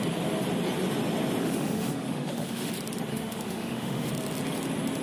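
Scania P360 dump truck's diesel engine running under way, heard inside the cab as a steady, even drone, with faint light clicks over it.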